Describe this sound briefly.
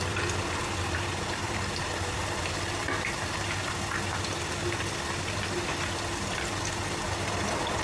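Flour-and-egg battered chicken pieces shallow-frying in hot oil in a nonstick pan, the oil sizzling and bubbling steadily, with a few short clicks of a spatula against the pan.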